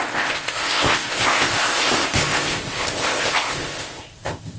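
Plastic bubble wrap rustling and crinkling as it is unwound and pulled off a long cardboard tube, with a few sharp crackles. It dies away about four seconds in.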